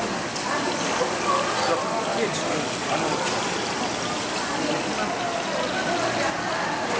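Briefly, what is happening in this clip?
Fish market crowd chatter: many voices talking over one another at a steady level, with water running and splashing in the seafood tanks.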